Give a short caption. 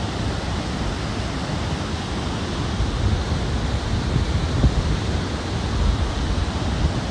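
Nugget Falls, a large waterfall, rushing steadily: an even, unbroken hiss of falling water.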